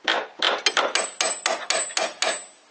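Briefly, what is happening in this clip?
Steel hammer tapping a flat bar to pry nails out of wooden deck boards. The taps come in quick runs of metal-on-metal strikes with short pauses between them.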